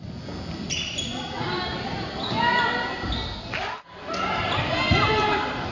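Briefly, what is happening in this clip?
Indoor basketball game in a gym: many voices from spectators and players mixed with a basketball bouncing on the hardwood court and a few sharp knocks, echoing in the hall.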